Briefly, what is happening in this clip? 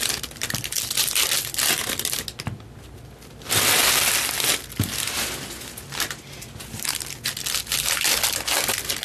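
Foil trading-card packs being torn open, the wrappers crinkling and crackling as they are ripped and handled. The sound is irregular.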